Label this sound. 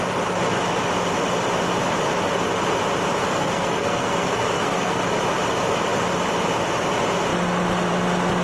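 fire truck engine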